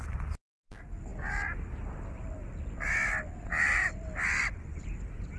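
A crow cawing four times: one caw about one and a half seconds in, then three more in quick succession.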